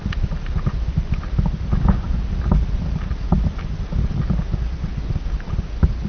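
Footsteps crunching on dry leaf litter and loose stones of a steep forest path, at an uneven walking pace, over a steady low rumble on the microphone from the handheld camera.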